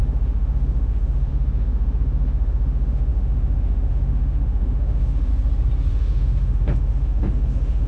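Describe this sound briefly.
MAN TGX 470 truck's straight-six diesel engine heard from inside the cab.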